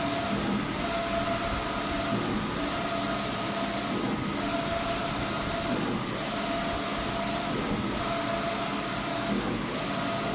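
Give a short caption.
Wide-format inkjet printer running, its print-head carriage sweeping back and forth across the banner.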